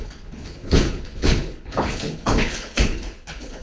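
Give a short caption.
An old wooden door being yanked and shaken hard in its frame by someone trying to force it open.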